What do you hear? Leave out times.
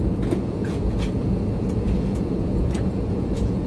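Airliner cabin noise: a steady low rumble from the engines and airframe, with scattered light clicks and rattles.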